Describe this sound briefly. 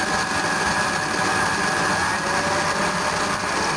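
Plastic K'nex model engine and gearbox being turned by a motor, its pieces clattering steadily over a high motor whine.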